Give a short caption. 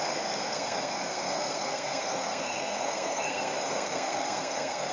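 Small electric hydraulic pump of a 1/14-scale RC tipper trailer running steadily, a continuous hum with a faint high whine, as the hydraulic ram raises the tipper body.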